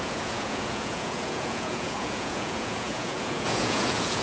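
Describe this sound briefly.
Steady, even machinery noise from a cup filling and sealing line, with a faint high whine in the first part.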